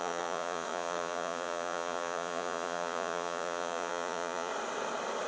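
Portable gas canister stove burning with the gas turned up, a steady hiss under a pot of water being brought to the boil.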